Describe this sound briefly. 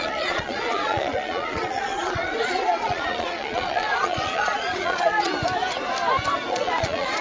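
Crowd of children and adults shouting and chattering all at once, many voices overlapping with no single speaker standing out.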